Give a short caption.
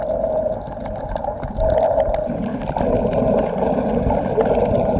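Muffled underwater sound picked up by a snorkeler's camera beneath the surface.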